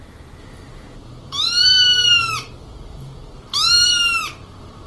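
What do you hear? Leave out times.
A kitten meowing over and over.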